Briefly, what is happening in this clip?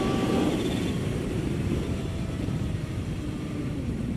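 Kawasaki H2 SX SE motorcycle's supercharged inline-four running at a steady cruise with wind noise.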